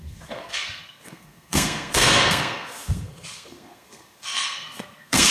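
A medicine ball thrown overhead slams against a wall twice, each loud hit fading out over about a second of echo in a large room. After the first hit a lighter thud follows as the ball comes back down.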